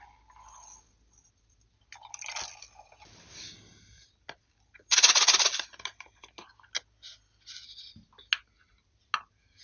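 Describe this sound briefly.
Close-up handling of small plastic makeup cases and glitter being shaken out onto a tray of white slime: scattered clicks, taps and crackly scrapes.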